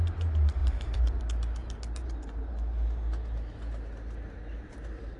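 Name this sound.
rumble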